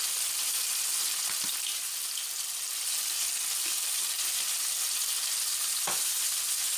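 Diced peppers and tomatoes sizzling steadily in a frying pan with a little added water, with a few sharp knocks, the loudest about five and a half seconds in.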